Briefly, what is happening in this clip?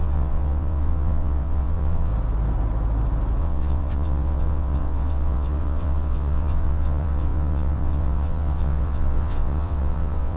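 Steady low road and engine rumble inside a Nissan Navara pickup's cabin, cruising on an expressway.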